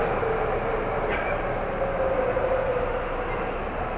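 Taipei MRT train running, heard from inside the passenger car: a steady rumble of wheels on rails with a droning tone that slowly sinks in pitch and fades a little toward the end.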